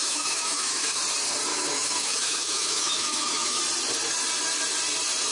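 Old vertical band saw cutting a wooden log lengthwise: a steady, loud hiss of the blade running through the wood as the log is fed along the table.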